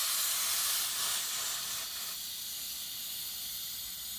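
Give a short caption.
Steam rushing out of an 1899 Locomobile steam carriage's boiler during a blowdown: a loud, steady hiss of pressurised steam venting through the blowdown valve, purging scale and impurities from the boiler.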